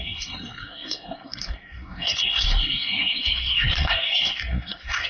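A computer mouse clicking a number of times at irregular moments. A faint steady high whine comes in about halfway through.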